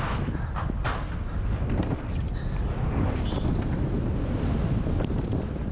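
Wind buffeting a helmet-mounted camera microphone as a downhill mountain bike rolls fast over perforated steel deck plates, a steady low rumble with a few sharp knocks from the bike.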